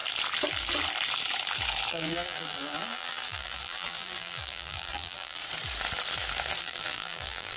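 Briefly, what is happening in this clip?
Hot oil sizzling in a kadai as a tempering of mustard seeds and urad dal is fried and stirred with a spoon, with small clicks from the stirring.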